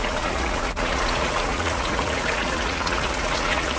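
A watery purée of drumstick leaves (saijan bhaji) and shrimp bubbling and sputtering steadily in an uncovered nonstick pan, boiling off its water.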